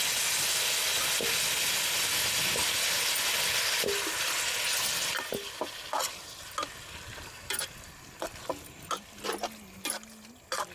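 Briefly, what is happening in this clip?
Meat frying in a metal pot, sizzling loudly.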